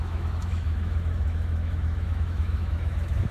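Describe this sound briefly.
BMW 325i's 2.5-litre inline-six (M20) idling steadily, a low even hum.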